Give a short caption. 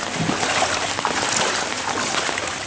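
Footsteps wading through floodwater on a street, an uneven run of splashes and sloshes.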